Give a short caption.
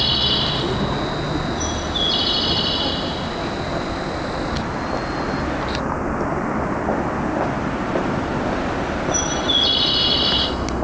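Recorded bird-chirp guidance sound from a Japanese station platform speaker, looping.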